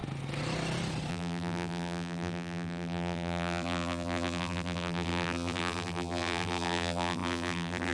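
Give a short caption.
Dirt bike engines running and revving as the bikes ride around.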